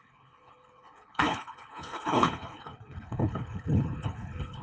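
A large boulder dropped from a JCB 3DX backhoe bucket into a steel tractor trailer: a heavy bang about one and a half seconds in, another about a second later, then a run of rumbling thuds and scraping as the rock settles. Diesel engines run steadily underneath.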